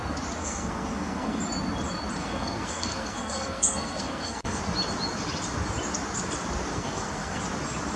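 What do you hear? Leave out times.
Outdoor woodland ambience: small birds giving scattered short chirps and calls over a steady background hiss, with a faint steady high-pitched whine that drops out a few times.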